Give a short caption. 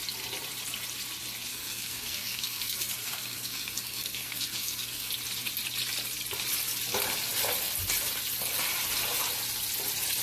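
Boiled lamb pieces and whole garlic cloves sizzling in oil in a nonstick pot over medium heat, with the plastic stirring spoon now and then clicking and scraping against the pot.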